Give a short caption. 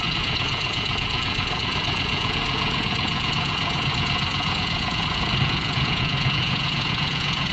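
JENZ HEM 593-R truck-mounted drum chipper running under load, chipping poplar logs, with the truck engine's rumble under a steady high whine.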